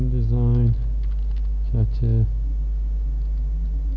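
Typing on a computer keyboard: scattered light key clicks as a line of text is typed, over a steady low hum.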